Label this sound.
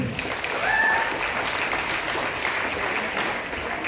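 applause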